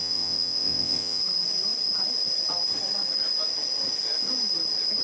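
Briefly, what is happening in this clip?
Bernina Express train of the Rhaetian Railway running on a tight curve, its wheels squealing against the rails in a steady high screech over the rumble of the carriages, heard from inside a carriage.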